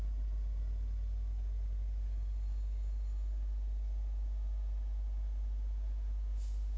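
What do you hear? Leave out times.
Class 67 diesel-electric locomotive's two-stroke EMD V12 engine working as it pulls a train away, a deep steady drone.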